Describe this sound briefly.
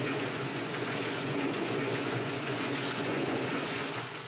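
Small electric cement mixer running, its drum churning a wet slurry over a steady motor hum.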